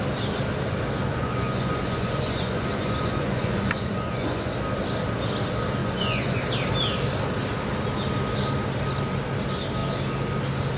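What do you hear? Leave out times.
Steady low drone of a passing container ship's engines, an even hum with no change in level. Small birds chirp over it throughout.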